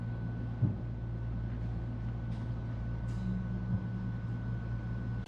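Steady low machine hum with a thin high whine above it, like a motor, pump or refrigeration unit running, broken by a couple of light knocks. The hum cuts off about five seconds in.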